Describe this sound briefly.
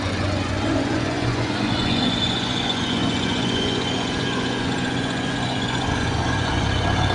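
Massey Ferguson 245 tractor's three-cylinder diesel engine running under heavy load as it drags a fully loaded trolley through soft dirt.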